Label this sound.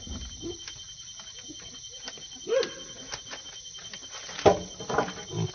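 animal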